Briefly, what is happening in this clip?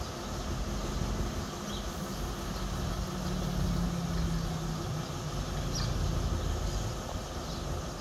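Alstom AD24C diesel-electric locomotive running its diesel engine at low speed as it draws a passenger train into a station.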